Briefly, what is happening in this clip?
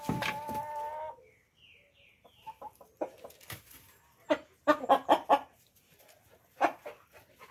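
Light Brahma chickens clucking and calling at intervals.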